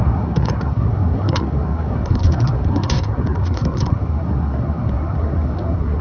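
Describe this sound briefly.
Dry plant-fibre tinder nest rustling and crackling in the hands as it is folded around a glowing piece of char cloth.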